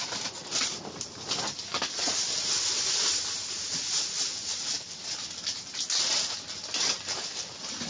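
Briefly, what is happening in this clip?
Plastic bags crinkling and dry cannabis rustling as it is tipped into a plastic bucket, with scattered crackles and light taps.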